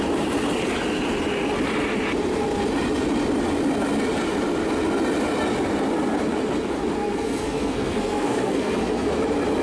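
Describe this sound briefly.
Freight train of covered hopper cars rolling past at close range: steady rumble and clickety-clack of steel wheels on the rails.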